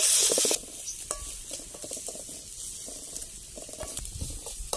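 Chopped onions and ginger-garlic paste sizzling in hot oil in an aluminium pan, stirred with a steel spoon; the sizzle cuts off under a second in. Then a few light clicks and clinks, one with a short metallic ring, as boiled eggs are handled and peeled over a steel pot.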